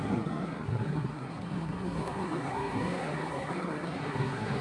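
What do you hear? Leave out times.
A motor vehicle's engine running while riding along a road, with a loud low rumble of wind and road noise.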